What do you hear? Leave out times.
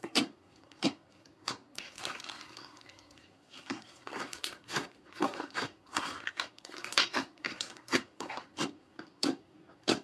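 Hands squishing, pressing and kneading soft, sticky slime studded with small beads, giving clusters of wet pops and crackles.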